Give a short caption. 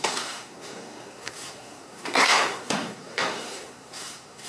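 A metal hook scraping and clattering against the sooty underside of a wood-burning cookstove's oven and a plastic dustpan as soot is raked out.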